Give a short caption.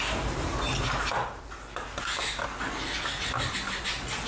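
Sharp clicks and knocks at irregular intervals, about seven of them, from hands working wires into the terminals of a bird-brooder thermostat.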